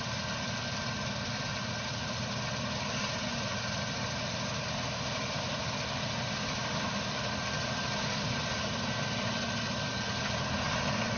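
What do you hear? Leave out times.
Claas Lexion 750 combine harvester running under load while cutting wheat: a steady engine-and-machinery drone with several constant tones.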